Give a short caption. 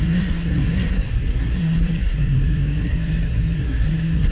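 Straight-piped C4 Corvette's 5.7-litre V8 heard from inside the cabin, its exhaust note rising and falling with the throttle on a snowy road.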